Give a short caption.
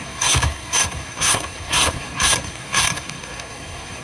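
A ratcheting hand tool worked at a car's wheel during a tire change.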